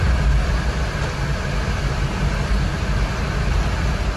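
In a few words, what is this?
car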